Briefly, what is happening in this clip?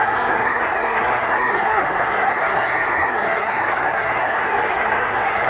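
Football stadium crowd roaring at a goal, loud and steady throughout.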